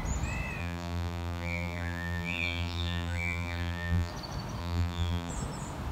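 Small birds singing and chirping: a series of short whistled, slurred phrases from more than one bird, over a low, uneven rumble of wind on the microphone.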